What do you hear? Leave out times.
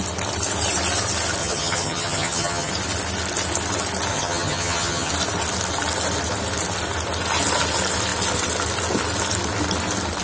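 Poha and spinach cutlets deep-frying in hot oil in a kadhai: steady sizzling and bubbling of the oil.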